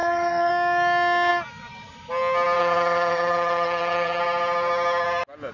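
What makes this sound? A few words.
plastic horn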